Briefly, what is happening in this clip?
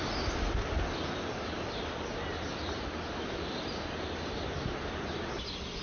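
A small knife working raw vegetables by hand: cutting a tomato.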